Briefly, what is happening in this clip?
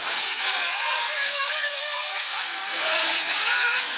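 Several 1/8-scale nitro RC buggy engines whining as they race, their pitch rising and falling over and over as they rev on the straights and ease off for the corners.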